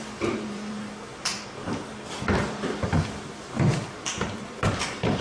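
A series of sharp, irregular knocks and clicks, about nine in all, the heavier ones low and thuddy, over a faint steady hum.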